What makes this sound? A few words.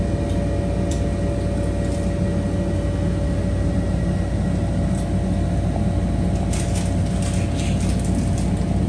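mechanical hum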